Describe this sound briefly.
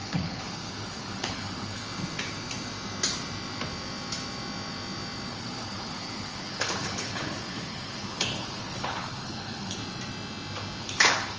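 Sculpting tool scraping and cutting into clay in short, irregular strokes, each a brief sharp scrape, over a steady faint electrical hum.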